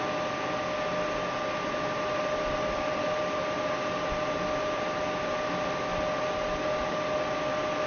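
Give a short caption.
Graphics-card cooling fans of a crypto-mining rig running steadily at about 80–90% speed.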